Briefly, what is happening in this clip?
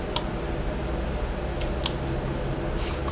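Computer mouse buttons clicking: scattered single clicks, some in quick succession, about a dozen in all, over a faint steady hum.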